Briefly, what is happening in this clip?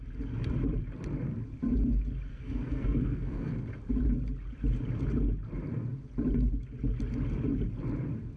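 Sculling shell under way, heard from a camera mounted on its bow deck: a steady low rumble and water rushing past the hull, with repeated knocks from the oars and rigging.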